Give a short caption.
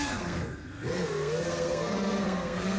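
Five-inch FPV quadcopter (iFlight Nazgul Evoque F5) in freestyle flight, recorded from the camera on board: its brushless motors and propellers whine continuously, the pitch rising and falling as the throttle changes, with a few short dips in level.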